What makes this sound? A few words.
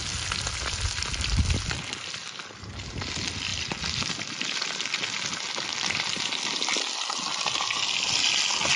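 frying oil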